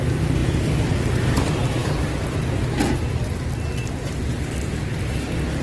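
Steady low rumble of street traffic, with scattered light clicks and clatter.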